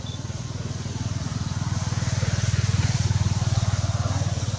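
Engine of a passing motor vehicle, swelling to its loudest about three seconds in and then easing off a little.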